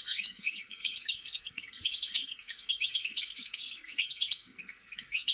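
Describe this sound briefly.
European goldfinches twittering in a dense, unbroken chatter of quick high chirps and trills.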